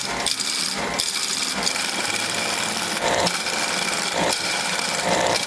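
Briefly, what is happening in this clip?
Wood lathe spinning a square 4x4 wooden blank while a hand-held turning chisel cuts it down to round: a loud, rattling cut made of rapid knocks for most of the first two-thirds.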